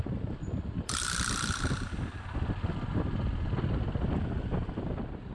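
Low rumble of a motorcycle on the move with heavy wind buffeting the microphone, and a sharp hiss lasting about a second, starting about half a second in.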